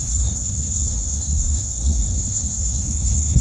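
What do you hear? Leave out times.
Insects chirring steadily in a single high-pitched band.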